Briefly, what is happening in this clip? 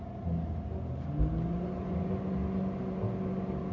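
Panasonic inverter microwave oven starting.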